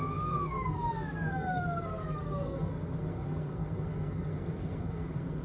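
A siren's wail: one tone that rises briefly, then glides slowly down over about three seconds. A steady low hum runs beneath it.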